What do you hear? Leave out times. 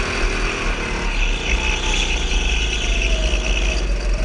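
Go-kart engine running under throttle while driving, its pitch rising and falling repeatedly as the kart speeds up and slows for corners.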